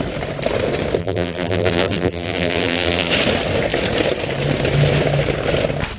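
Pickup truck rolling slowly past over loose river rock, its tyres crunching and crackling on the stones. The crunching is loudest about two and a half to three and a half seconds in and drops away near the end.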